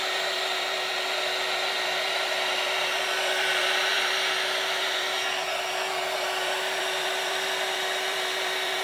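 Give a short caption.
Handheld heat gun switched on and running steadily: an even rush of blown hot air with a constant hum. It is being played over freshly poured resin to blend the pigments together.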